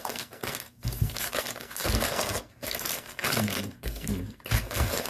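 Clear plastic packaging bags crinkling and rustling as several packs of briefs are handled and shuffled together, in irregular crackly bursts.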